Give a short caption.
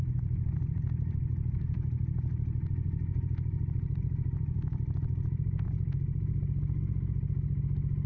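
Yamaha MT-07's 689 cc parallel-twin engine running steadily under way, recorded on the bike with no wind noise.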